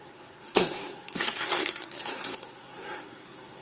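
Plastic model-kit runners and their plastic bags being handled: a sharp plastic clack about three-quarters of a second in, then about a second of crinkling and rustling, with a brief faint rustle near the end.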